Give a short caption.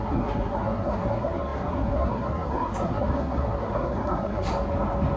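Tenryu Hamanako Railroad diesel railcar running, heard on board: a steady low engine and rail rumble with a constant tone over it, and a few faint ticks.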